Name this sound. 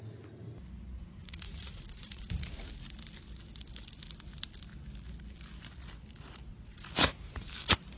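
slime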